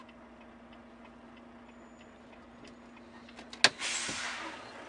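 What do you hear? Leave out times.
Semi truck's diesel engine idling, heard from inside the cab, with a faint regular ticking.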